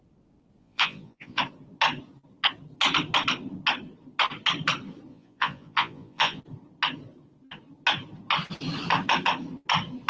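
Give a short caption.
A felt-tip marker writing on a board: a quick, irregular run of short sharp clicks and taps as the letters are written.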